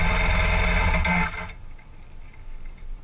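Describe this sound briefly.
BMW F800GS parallel-twin engine running at low speed and idling.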